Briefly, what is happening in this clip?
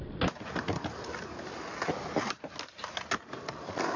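Skateboard on concrete: wheels rolling, with many sharp pops and clacks as the board is snapped, lands and strikes ledges, at uneven intervals.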